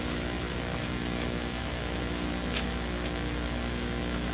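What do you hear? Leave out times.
Steady electrical hum and hiss, the background noise of the sound system.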